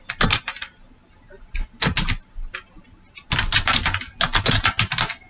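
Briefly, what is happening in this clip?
Typing on a computer keyboard: quick runs of keystrokes in bursts, broken by short pauses.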